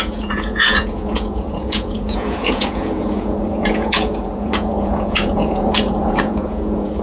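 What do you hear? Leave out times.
Close-up eating sounds: chewing and mouth noises.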